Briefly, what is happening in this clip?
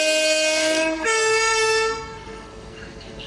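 A locomotive air horn sounds loudly as the train approaches.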